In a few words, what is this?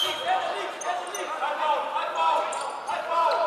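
futsal match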